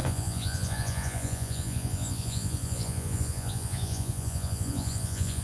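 Rural outdoor ambience: a steady high-pitched insect drone with scattered bird chirps and short trills, over a low, rapid fluttering rumble.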